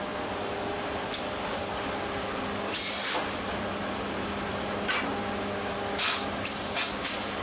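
AGREX Sharp & Kögel sawmill board-handling line running, with a steady hum from its electric conveyor motors. Several short hisses of compressed air from the pneumatic gear cut in over it: the longest about two and a half seconds in, and a quick cluster near the end.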